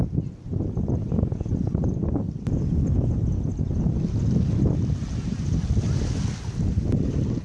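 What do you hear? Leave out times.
Wind buffeting a phone's microphone outdoors: a loud, steady low rumble that never lets up.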